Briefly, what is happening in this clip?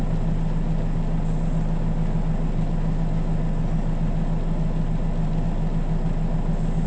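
Mercedes CDI common-rail diesel engine idling steadily, heard from inside the car's cabin as a low, even hum.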